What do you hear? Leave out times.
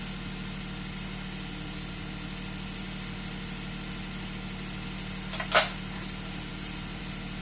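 Steady low mechanical hum, like a motor running, with faint scattered ticks.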